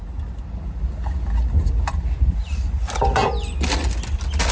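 A few light clinks of a steel spoon and tin as food is served, then louder rustling and knocking handling noise from about three seconds in, over a low steady rumble.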